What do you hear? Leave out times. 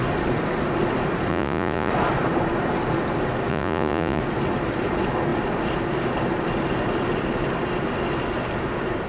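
Steady road and engine noise of a car driving along a highway, heard inside the cabin as an even rumble with a steady hum.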